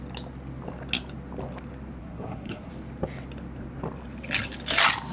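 A man gulping down a fizzy apple cider vinegar drink in one go close to a microphone, with soft swallows every half second or so. Near the end come loud breathy gasps as the carbonation burns.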